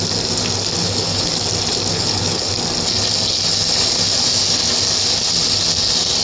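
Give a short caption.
Sliced onions and green chillies sizzling steadily in hot oil in a non-stick kadai while being stirred with a wooden spatula.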